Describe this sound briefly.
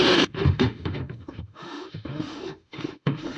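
Hand sanding of the rusty steel arm of an AK underfolding stock with a sanding block, a dry scraping rub.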